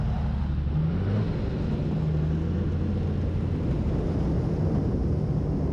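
John Deere 3350 tractor's diesel engine running steadily under load, its pitch rising about a second in and then holding, while the Zmaj 222 corn picker's hopper tips and unloads ears of corn.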